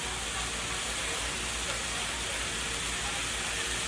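Riced cauliflower sizzling steadily in a hot frying pan, with a low steady hum underneath.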